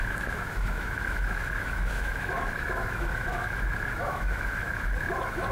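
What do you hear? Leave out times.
A chorus of frogs calling at night: a steady, unbroken high-pitched calling throughout.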